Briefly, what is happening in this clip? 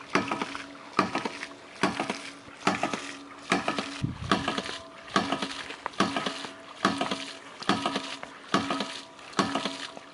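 Stainless-steel hydraulic ram pump running.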